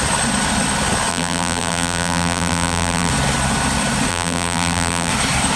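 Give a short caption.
AS355N twin-engine helicopter running on the ground, its two Safran Arrius 1A turboshaft engines and turning main rotor making a steady whine over a broad rush.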